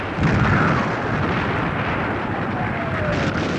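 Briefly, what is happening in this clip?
Wartime bombardment: shells whistling down in falling tones and exploding with heavy booms.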